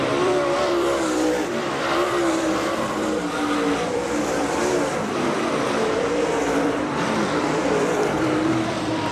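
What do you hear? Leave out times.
A pack of dirt late model race cars' V8 engines running hard at racing speed, loud and continuous. Their pitch rises and falls as the cars accelerate down the straights and lift into the turns.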